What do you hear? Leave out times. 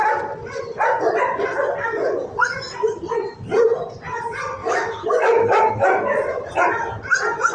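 Dogs in shelter kennels barking repeatedly.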